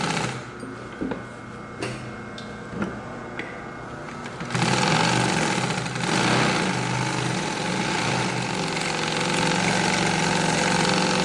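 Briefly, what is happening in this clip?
Industrial single-needle walking-foot lockstitch sewing machine running at speed, stitching through layered leather.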